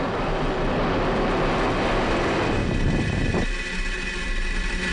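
Falcon 9 first stage's nine Merlin engines firing at full power just after liftoff, a loud, steady, dense noise. About three and a half seconds in it drops and thins out, with a few steady high tones over it.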